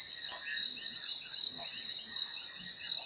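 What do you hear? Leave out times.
Night chorus of frogs and insects.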